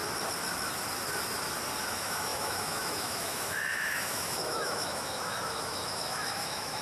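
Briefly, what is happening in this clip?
Insects chirring steadily and high-pitched.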